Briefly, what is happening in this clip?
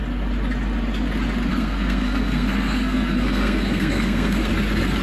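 OO gauge model Class 47 locomotive hauling TEA oil tank wagons along the track: a steady mechanical rumble from its electric motor and wheels that grows gradually louder as the train approaches, with a few faint clicks from the wheels on the rails.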